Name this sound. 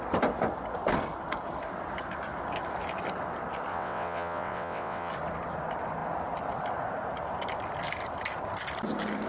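car door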